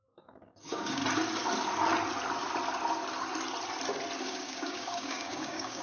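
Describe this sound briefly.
Jade toilet flushing.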